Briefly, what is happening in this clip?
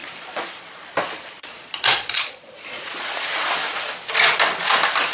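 Overhead sectional garage door pulled down by hand.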